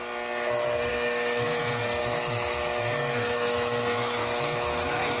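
Handheld electric paint sprayer running while spraying paint onto a wall: a steady motor hum with a hiss of spray, swelling briefly a little over half a second in.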